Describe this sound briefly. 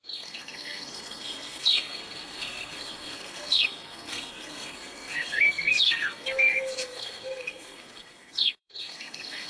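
Birds chirping: sharp single chirps and short warbling calls.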